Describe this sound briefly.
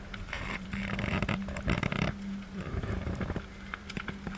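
Crowd voices and shouts around a large bonfire of burning timbers, with sharp cracks and pops from the fire, over a steady low hum.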